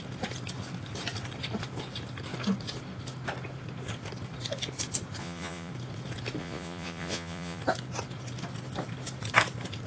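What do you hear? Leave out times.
People eating at a table: chewing with scattered light clicks and taps, over a steady low hum.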